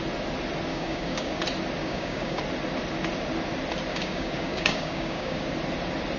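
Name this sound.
calculator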